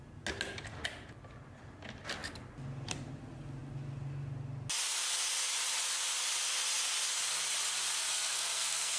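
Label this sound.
angle grinder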